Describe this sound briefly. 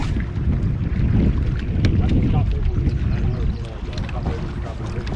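Wind buffeting an open-air boat microphone.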